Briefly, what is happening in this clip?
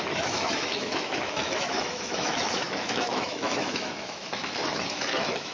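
Heavy rain mixed with hail coming down, a dense steady hiss with many small sharp hits of hailstones striking.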